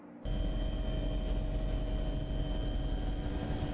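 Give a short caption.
Steady aircraft engine noise heard from on board, with a few steady tones in it.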